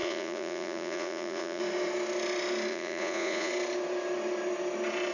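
Grizzly G0733 wood lathe running at about 1,800 rpm with a steady motor whine, while a turning tool cuts the spinning cedar spindle. The cutting hiss swells about two seconds in and again near the end.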